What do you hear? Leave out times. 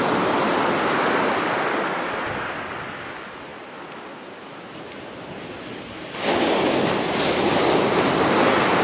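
Rough-sea surf breaking on a sandy beach.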